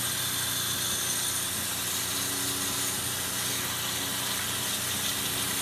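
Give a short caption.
Pressure-washer pump running with a steady hum under the even hiss of a water jet spraying into an air-conditioner coil.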